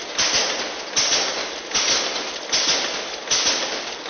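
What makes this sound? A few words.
packaging machine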